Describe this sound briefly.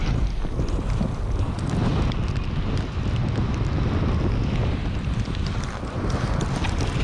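Wind buffeting a pole-mounted action camera's microphone as the rider moves at speed, a steady low rumble, with the hiss of a Moss Snowstick snowboard running through deep powder snow.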